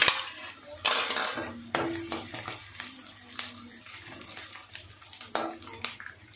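Perforated metal skimmer clinking and scraping against a metal kadhai as garlic and onion are stirred in, with several sharp clinks and a short rustling scrape about a second in.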